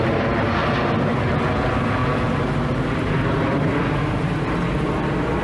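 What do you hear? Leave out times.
Aircraft engine noise from a plane passing: a steady, broad rumble that swells and eases slightly.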